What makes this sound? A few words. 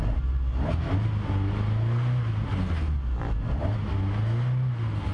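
car engine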